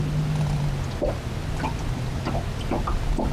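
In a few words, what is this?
trolling motor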